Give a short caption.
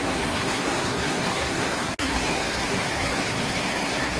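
Waterfall rushing: a steady, loud roar of falling water.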